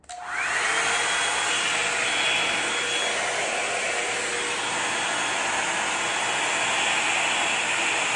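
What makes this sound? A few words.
hair dryer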